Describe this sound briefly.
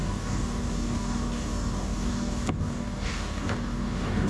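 Steady drone of machinery in a plastic bucket factory.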